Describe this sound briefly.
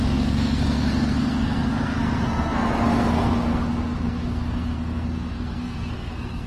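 Heavy Mack diesel trucks' engines running as they pass through an intersection, a steady low drone over road traffic noise.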